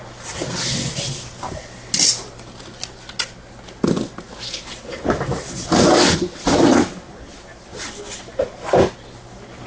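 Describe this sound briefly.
Cardboard boxes being moved and set down: irregular knocks and clunks with bursts of rustling and shuffling.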